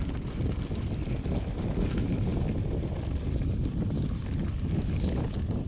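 Wind buffeting the microphone, a steady low rumble, with faint light clicks and rattles over it.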